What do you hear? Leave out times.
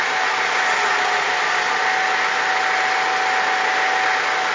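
Yale forklift running with a steady mechanical hum and whine while its hydraulics turn the rotator clamp attachment.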